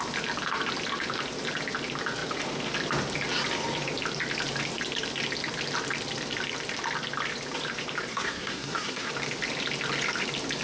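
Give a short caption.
Breaded lobster pieces deep-frying in hot oil.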